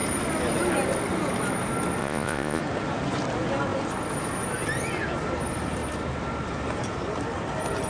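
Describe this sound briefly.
City street ambience: many voices talking in the background over passing traffic.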